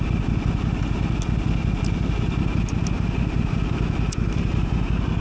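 Quad (ATV) engine running steadily close by, with a constant high whine above it and a few faint clicks.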